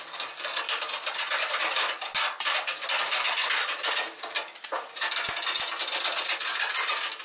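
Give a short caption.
Green aviation snips cutting through the galvanized sheet-metal bottom of a supply duct, a fast, dense run of snipping clicks and metal crackle with a few sharper snaps, the recording sped up.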